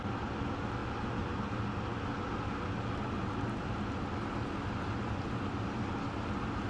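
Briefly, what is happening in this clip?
A vehicle engine running steadily, with no change in speed or load.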